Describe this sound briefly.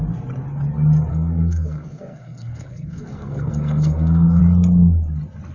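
Turkeys pecking at a watermelon.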